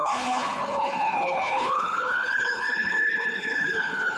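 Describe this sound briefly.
Boston Fire Engine 10's mechanical siren wailing.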